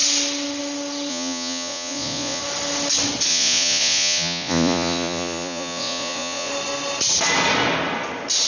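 Automatic silage bagging machine running its packing cycle: about five sudden hisses of air, as its pneumatic cylinders fire and vent, each fading over about a second, over a steady hum from the machine's motor.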